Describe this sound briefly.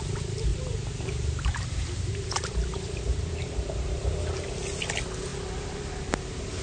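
Shallow water sloshing and splashing in irregular strokes as a hand dip net is pushed and dipped through a weedy rice-field pool, over a steady low rumble.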